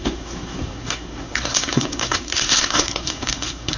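Foil wrapper of a trading card pack crinkling as it is handled and torn open, the crackle thickening about one and a half seconds in after a few light taps.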